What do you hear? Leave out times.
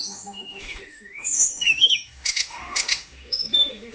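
Caged tledekan, a blue flycatcher, singing. It gives clear, flute-like whistled notes that step down in pitch.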